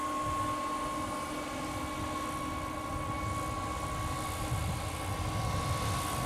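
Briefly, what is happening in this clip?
Turbine-powered RC scale model helicopter, a Sikorsky S-64 Skycrane, flying: a steady high turbine whine over rotor noise.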